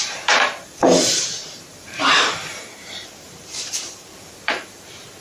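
Carrom striker flicked across a wooden carrom board: three sharp clicks in quick succession as it knocks into the coins and the board's wooden frame, the last and loudest about a second in. Softer brushing sounds follow, with one more single click near the end.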